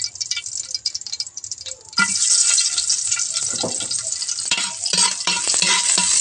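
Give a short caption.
Onion and garlic sizzling in hot oil in a metal wok, with a metal spatula scraping and clinking against the pan in quick repeated strokes as they are stirred.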